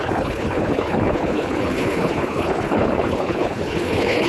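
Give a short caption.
Motorbike taxi riding in traffic, heard from the pillion seat: the small motorbike engine running under steady road and wind noise, with surrounding traffic.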